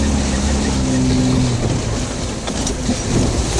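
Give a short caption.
Off-road vehicle's engine heard from inside the cabin, its revs rising and falling as it works up a steep, rutted dirt track, with a few knocks from the bumping vehicle.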